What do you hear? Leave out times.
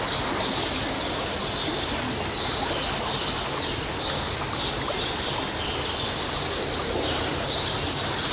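Many small birds chirping busily and without pause over a steady rushing background noise.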